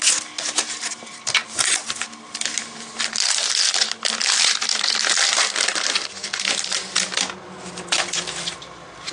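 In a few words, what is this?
card wrapper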